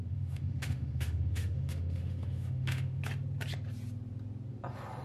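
Tarot deck being shuffled by hand: a run of short card snaps, about three a second, then a brief sliding rustle near the end. A steady low rumble runs underneath.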